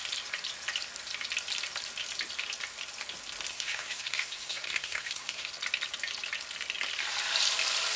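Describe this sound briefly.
Seasoned chicken breasts sizzling and crackling in hot olive oil in a skillet.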